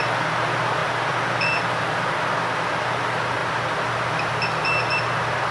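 Steady blowing hiss and hum of a hot-air rework station working on an iPhone 6 logic board, with several short high-pitched beeps: one near the start, one a little after half a second in, a quick cluster about four and a half seconds in and one near the end.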